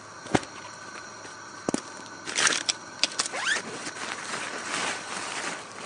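Nylon tent bag being opened: a couple of sharp clicks, then a zipper pulled open along the bag about three seconds in, followed by nylon fabric rustling as the tent is handled.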